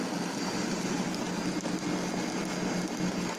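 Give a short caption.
Ninja Professional 1000-watt countertop blender running on medium speed, motor and blades whirring steadily through a thick smoothie.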